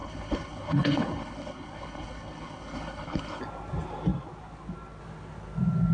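A ball python strikes at a rat: a sudden thump and rustle about a second in, the loudest sound here, followed by a single sharp click and a few soft knocks.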